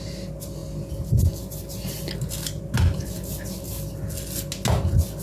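Wooden rolling pin rolling out a dough sheet on a marble rolling board, with four soft knocks spread through as the pin is set down and pushed across.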